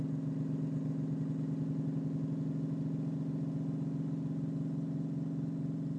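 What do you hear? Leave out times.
Honda Shadow V-twin motorcycle engine running steadily under way, a constant low note with an even pulse and no change in pitch.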